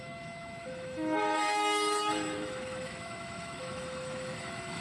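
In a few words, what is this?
train horn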